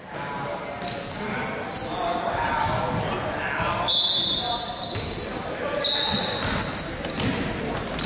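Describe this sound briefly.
A youth basketball game in an echoing gym: the ball bouncing on the hardwood and sneakers squeaking, with spectators talking and calling out.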